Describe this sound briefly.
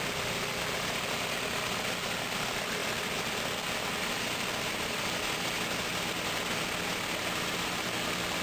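A pressure washer's engine running steadily.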